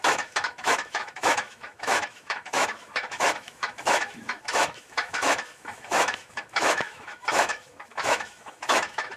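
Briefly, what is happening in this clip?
Hand-cranked chaff cutter chopping green fodder.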